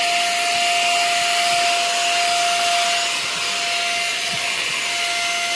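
Brigii M1 mini handheld vacuum running steadily as its crevice nozzle is drawn over a dusty shelf: a high airy hiss of suction with a thin steady motor whine.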